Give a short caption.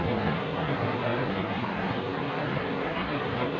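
Ocean surf breaking on the shore, a steady wash of waves.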